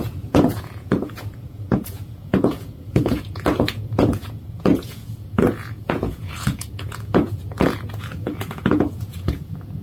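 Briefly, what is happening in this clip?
High-heel footsteps of platform sandals with cork-covered heels and soles on a wooden floor.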